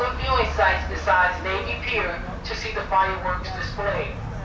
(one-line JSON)
{"title": "East Garfield Park, Chicago, IL, USA - fireworks green line - conservatory", "date": "2015-07-14 20:03:00", "description": "Recording of fireworks at the train stop. Recorded on sony pcm m10. Going home from gallery opening.", "latitude": "41.89", "longitude": "-87.72", "altitude": "185", "timezone": "America/Chicago"}